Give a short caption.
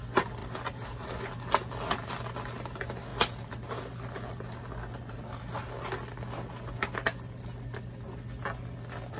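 Hands unpacking a doll's packaging: scattered light clicks and taps, with crinkling of plastic and cardboard, over a steady low hum.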